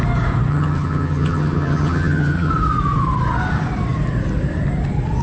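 Emergency-vehicle siren wailing, its pitch sliding slowly down over about two seconds, then slowly climbing again toward the end, over a steady low rumble.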